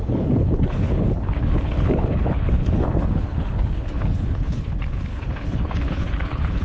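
Wind buffeting a GoPro's microphone as a mountain bike rolls fast down a dirt trail, with a steady run of small clicks and knocks from tyres and bike over the rough ground.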